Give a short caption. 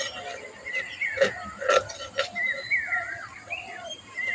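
Rohu fish being scaled against a boti blade.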